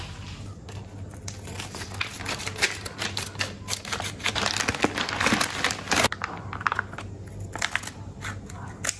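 Plastic food packaging crinkling and rustling as a bag of frozen fish balls is handled, opened and tipped into a plastic tub, with many sharp clicks and crackles. A steady low hum runs underneath.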